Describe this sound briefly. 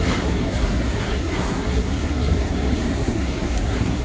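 Steady low rumble of a Sydney Trains electric suburban train, heard from inside the carriage while it runs, with a few faint clicks over it.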